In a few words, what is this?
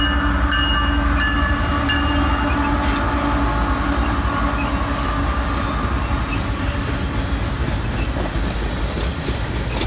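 freight train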